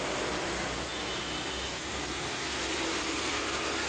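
Steady street traffic noise: a continuous, even rumble of passing vehicles.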